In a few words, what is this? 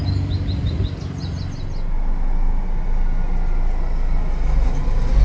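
traffic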